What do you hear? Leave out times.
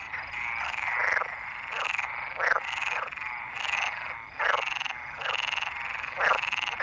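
Chorus of Iberian water frogs croaking.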